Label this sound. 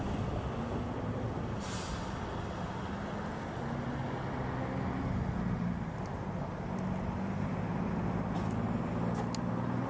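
train horn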